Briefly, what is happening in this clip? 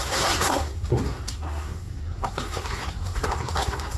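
Plastic mailer bag and small packets crinkling and rustling as they are opened and items are pulled out, in scattered short crackles, over a low steady hum.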